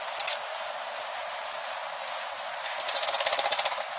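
Light metal clicks as nuts and washers are fitted onto the brake bracket's T-bolts at the axle flange of a Ford 9-inch rear end. A couple of sharp clicks come at the start, then about three seconds in a quick, even ratchet-like run of clicks lasts about a second.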